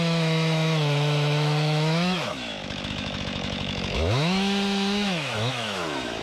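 Stihl MS261C two-stroke chainsaw cutting through a log at full throttle, running high and steady under load, then speeding up briefly and dropping back about two seconds in as the cut finishes. In the middle it is revved up again for about a second and released, with one short blip of the throttle, then settles to a lower speed.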